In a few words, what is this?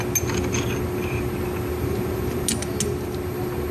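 metal clinking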